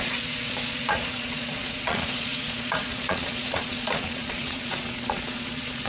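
Potatoes frying in butter in a skillet, sizzling steadily while they are stirred, with a utensil clicking against the pan about eight times at irregular intervals.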